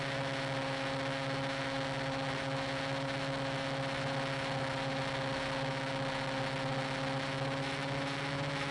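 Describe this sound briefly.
Align T-Rex 600 nitro RC helicopter's glow-fuel engine and rotor running at a steady speed, a constant drone and whine heard from a camera mounted on the helicopter's own frame.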